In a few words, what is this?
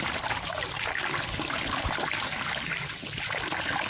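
water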